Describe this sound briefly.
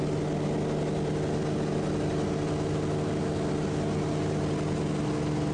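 Helio Courier's geared six-cylinder Lycoming GO-480 engine and propeller running steadily in cruise flight.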